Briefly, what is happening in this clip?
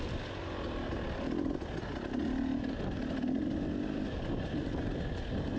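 Dirt bike engine running as the bike is ridden along a trail, heard close up from on the bike.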